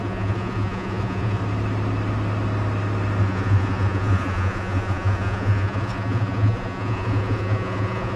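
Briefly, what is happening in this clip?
1998 Bombardier BR-160 snowcat's engine running steadily under load while its front blade pushes snow.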